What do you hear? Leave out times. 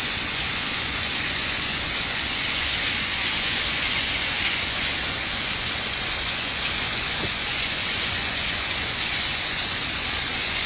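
Steady, unbroken rain-like hiss, strongest in the high range.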